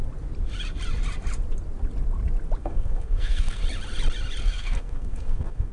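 Wind buffeting the microphone with a steady low rumble on a small boat at sea. Twice a short rasping hiss rises over it, about half a second in and again near the middle, from the fishing reel while a conger eel holed up in a snag is pulled on.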